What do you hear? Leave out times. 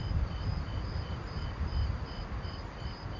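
Crickets chirping steadily in an even, repeating rhythm.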